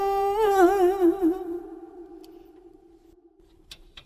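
A chanting voice draws out the last note of a line of Vietnamese poetry chanting (ngâm thơ). The held note breaks into a wavering trill about half a second in and fades away by about two and a half seconds. Then it goes quiet, with two faint clicks at the very end.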